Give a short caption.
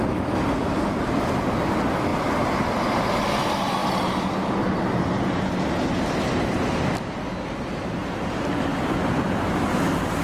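Busy city street traffic noise: cars and other vehicles passing steadily on the road.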